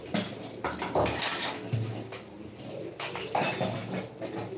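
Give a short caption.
Stainless-steel pots and plates clanking and scraping as they are washed by hand, with water running and splashing; several sharper metal clanks stand out.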